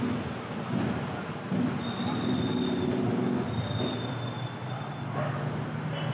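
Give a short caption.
Low background rumble of passing traffic that swells and fades several times.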